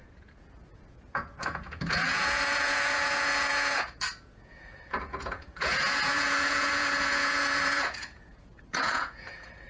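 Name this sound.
cordless drill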